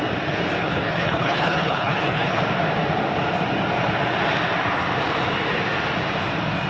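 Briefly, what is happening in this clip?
Lockheed Martin F-35B Lightning II hovering in STOVL mode, its F135 jet engine and shaft-driven lift fan running at high thrust. The jet noise is loud and steady throughout.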